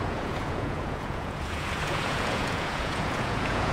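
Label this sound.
sea waves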